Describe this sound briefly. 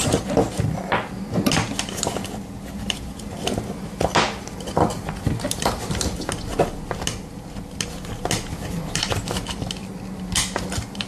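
Irregular clicks, taps and light scrapes of a circuit board and LCD module being handled and pushed into a blue aluminium watt-meter case, metal and plastic knocking against each other.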